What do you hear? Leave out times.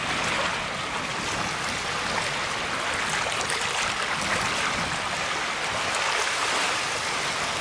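Small wind-driven waves lapping and washing around the microphone just above the water surface, a steady rushing wash of water mixed with wind.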